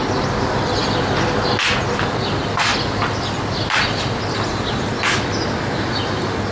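Four sharp footsteps on a hard floor, about a second apart, over faint bird chirping.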